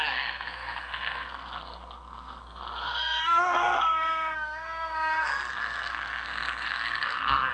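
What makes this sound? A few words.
human scream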